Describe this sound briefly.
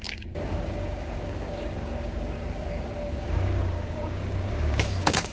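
Car tyre slowly rolling over and crushing hard plastic toys and syringes on asphalt.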